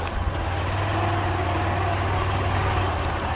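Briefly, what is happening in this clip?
Vehicle engine running steadily as it drives across rough, rooted-up pasture.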